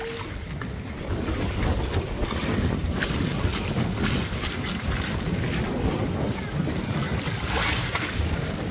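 Wind buffeting the microphone over waves washing against wooden pier pilings, with a brief louder rush of noise about seven and a half seconds in.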